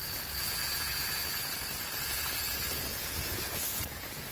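Steady low rumble, with a single sharp knock about four seconds in as the filming phone is jostled.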